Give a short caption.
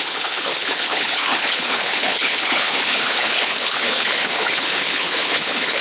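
Hail and rain pelting a concrete pavement: a steady, dense patter of countless small ticks.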